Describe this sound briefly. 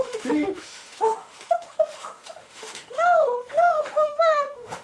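Voices making wordless vocal sounds, sliding up and down in pitch.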